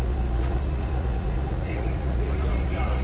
interior train subway metro standing at quiet suburban railway station
field-recording, idling, interior, light-rail, metro, standing, station, stopped, subway, train, travel, travelling, underground, waiting